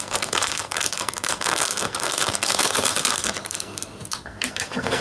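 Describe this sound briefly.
Plastic food packaging crinkling and crackling close to the microphone as it is handled and torn open.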